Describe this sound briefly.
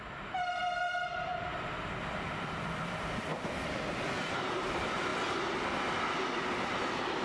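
Electric locomotive hauling a freight train through a station.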